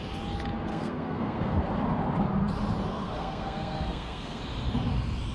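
Aerosol spray-paint can hissing through a Montana Level 6 fat cap in long strokes, with a brief break about two and a half seconds in. A low rumble sits beneath it.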